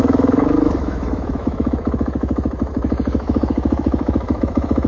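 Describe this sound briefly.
Kawasaki dirt bike engine running on the trail.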